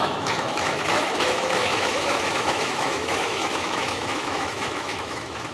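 Large audience laughing and applauding: a dense, steady clatter of clapping mixed with laughter, dying away near the end.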